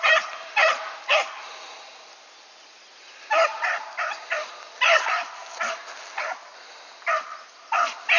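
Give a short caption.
Rabbit hounds giving tongue in quick, repeated barks as they run a rabbit's trail.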